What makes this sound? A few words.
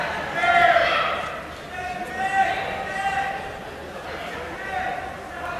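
voice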